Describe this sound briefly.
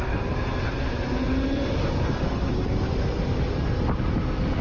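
Wind buffeting the microphone of a moving RFN Rally Pro electric dirt bike, with a faint motor whine that glides up and down in pitch as the speed changes.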